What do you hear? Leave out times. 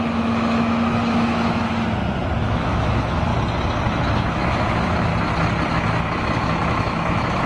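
2010 Mack Granite dump truck's MP7 10.8-litre inline-six turbo diesel running.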